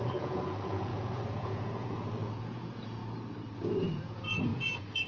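Diesel engine of a JCB 3DX backhoe loader running steadily, then a reversing alarm beeping rapidly over the last second and a half.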